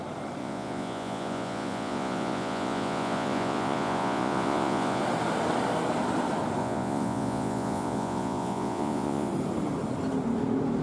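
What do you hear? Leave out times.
Busy road traffic at a junction: bus, car and motorcycle engines running and pulling away, with a vehicle horn sounding.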